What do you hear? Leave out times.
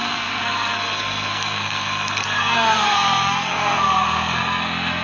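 An engine running.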